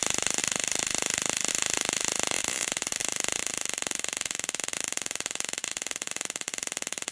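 "Power 200" stun gun arcing continuously across its test electrodes: a rapid crackle of sparks over a steady high whine. The crackle thins and drops a little in level about three seconds in.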